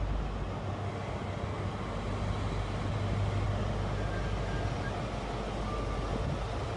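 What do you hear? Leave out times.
Diesel engine of an HST Class 43 power car, an MTU V16, running with a steady low hum as the train draws into the platform and comes up close.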